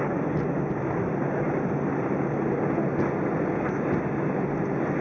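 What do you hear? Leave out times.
Steady cabin noise of an Airbus A320 taxiing on the ground after landing, its engines running at low power.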